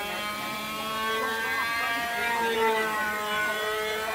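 Radio-controlled model airplane's motor and propeller droning overhead, a steady buzzing tone that rises slightly in pitch partway through.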